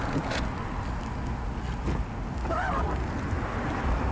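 Egg frying in butter in a pan on a propane camp stove: a steady sizzle, with a couple of sharp clicks from things being handled near the stove.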